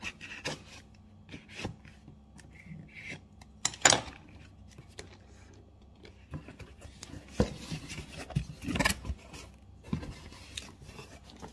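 Cardboard shipping box being opened by hand: scattered scrapes, rustles and clicks of the cardboard and its packing tape, loudest about four seconds in and again near nine seconds.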